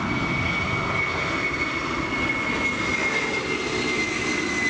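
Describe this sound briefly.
Airbus A330-300 airliner taking off and climbing overhead at take-off thrust.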